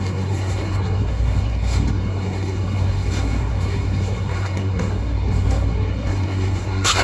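Small nitro engine parts being wiped and handled: a few faint clicks over a steady low hum, with a brief high squeak near the end.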